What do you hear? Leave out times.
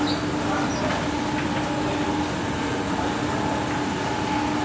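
Escalator running while it is ridden up.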